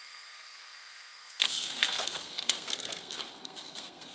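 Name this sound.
paper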